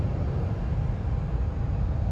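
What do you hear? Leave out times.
Airbus A340-300 on its takeoff roll and climb-out, its four jet engines at takeoff thrust giving a loud, steady roar with a deep rumble.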